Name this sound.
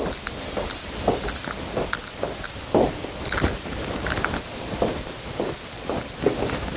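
footsteps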